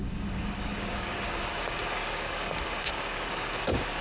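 A car sits idling with a steady low noise. There are a few light clicks, then a car door shuts with a loud thump near the end.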